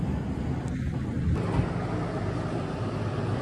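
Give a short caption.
Idling vehicle engines: a steady low rumble.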